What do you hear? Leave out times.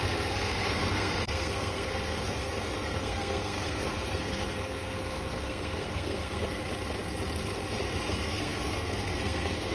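Scattered clicks and rattles as soaked urad dal is tipped into the drum of a tabletop wet grinder.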